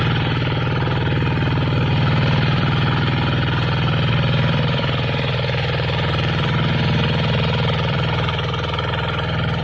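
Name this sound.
tractor engine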